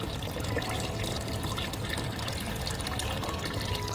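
A small fountain's metal spout running a steady stream of water that splashes into a water-filled metal trough.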